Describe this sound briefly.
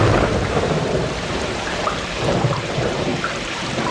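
Steady rain with several low thunder rumbles.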